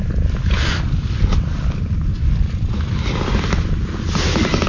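A tabby-and-white stray cat purring very loudly and steadily close up while being stroked, with brief rustling about half a second in and again near the end.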